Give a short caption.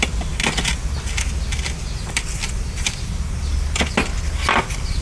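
Scattered light clicks and knocks of small hydraulic valve parts being handled on a metal workbench.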